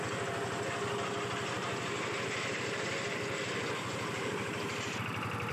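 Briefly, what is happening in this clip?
A hand tractor's single-cylinder diesel engine running steadily, powering a home-built rice harvester.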